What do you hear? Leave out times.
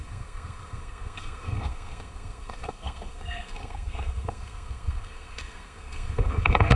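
Handling noise from a climber shifting about in a tree, picked up by a helmet-mounted camera: low rumble and rustling.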